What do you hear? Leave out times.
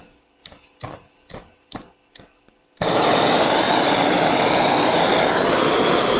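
Handheld gas torch being lit: a quick run of sharp igniter clicks.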